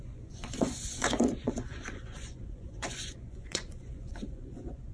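Paper planner pages and stickers being handled: a quiet rustling and peeling, with a couple of sharp taps about half a second in, another short rustle past the middle, and a light tick soon after.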